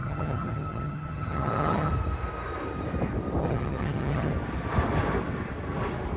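Jet airliner engines: a steady high whine that slowly falls in pitch, over a gusty low rumble.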